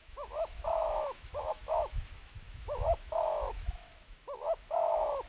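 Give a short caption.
Spotted dove cooing: a long run of repeated short coo notes in groups, with brief pauses between the groups.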